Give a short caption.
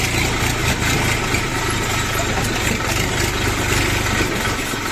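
Tractor diesel engine running steadily under way, heard from the driver's seat of a Massey Ferguson tractor on a dirt track.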